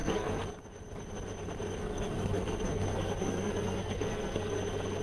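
A steady mechanical drone with a thin high whine over it. It dips briefly about half a second in, then holds steady.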